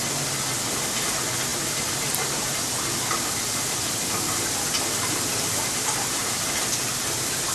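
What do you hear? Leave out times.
Steady hiss of falling rain and wet snow, with faint scattered ticks.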